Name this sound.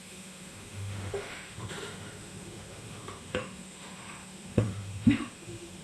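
kitchen utensils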